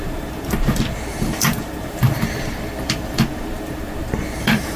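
Crocodile-clip test leads being handled and unclipped: a few sharp plastic-and-metal clicks with light knocks between them, the loudest click near the end.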